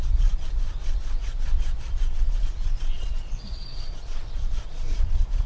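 Sticky-tape lint roller rolled back and forth over trouser fabric, a quick repeated rubbing as the tape picks up dog hair.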